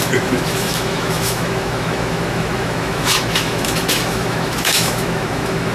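Scissors snipping and scraping at the tape and cardboard of a vinyl record mailer: a few sharp separate clicks, the loudest about four and a half seconds in, over a steady low room hum.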